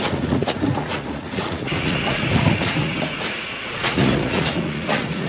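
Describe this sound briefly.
Footsteps crunching through snow and onto wet concrete, over a steady low mechanical rumble.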